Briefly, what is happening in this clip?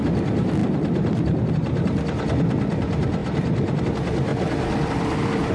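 Engine of a small drilling rig running steadily under load, with a rapid, even pulse.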